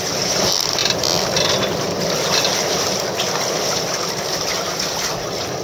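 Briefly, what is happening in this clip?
Sea water rushing and splashing along the hull of a sailing catamaran under way in choppy water, with louder splashes now and then.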